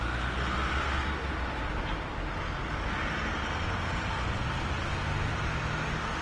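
Jet airliner engine noise: a steady, deep rumble with a hiss over it.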